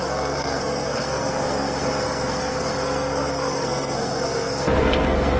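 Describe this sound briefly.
Backhoe tractor's engine running steadily.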